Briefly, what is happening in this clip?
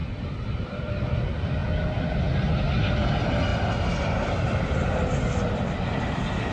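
Boeing 777 twin jet engines on final approach, passing low overhead.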